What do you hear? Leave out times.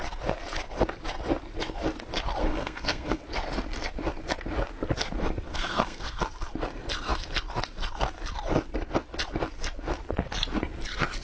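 Shaved ice crunching as it is bitten and chewed, mixed with a metal spoon scraping through a bowl of shaved ice: a dense, unbroken run of crackling clicks.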